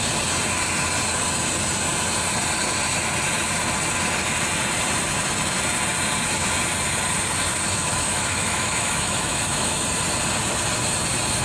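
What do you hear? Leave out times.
Takei 501A kerosene pressure burner hissing steadily while it is being lit, its pressurised fuel burning as it warms up.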